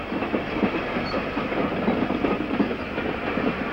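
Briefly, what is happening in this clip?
Steam-hauled passenger train running along the line, with its wheels and carriages giving a steady, irregular clatter of many small knocks on the track.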